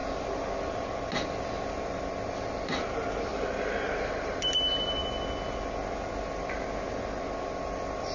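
Sharp metal clicks from a Toyota 1GR-FE piston, its rings and connecting rod being handled: single clicks about 1.1 and 2.7 seconds in, then a quick double click with a short ringing metallic ping about 4.5 seconds in, over a steady hum.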